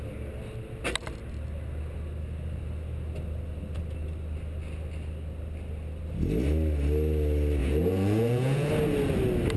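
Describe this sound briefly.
Mazda MX-5 Cup car's four-cylinder engine idling.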